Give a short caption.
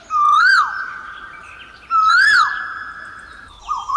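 Farmyard animal sounds.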